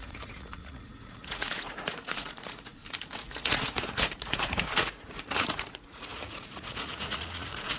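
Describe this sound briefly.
Plastic bags crinkling and rustling in irregular crackles while the bags are handled and crispy onions are poured from their packet into a zip-top bag of seasoned flour.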